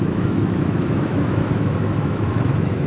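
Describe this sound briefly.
A motor vehicle engine running steadily.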